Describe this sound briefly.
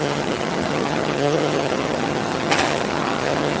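Steady noisy ambience of a busy airport terminal: crowd hubbub and building noise, with indistinct voices now and then.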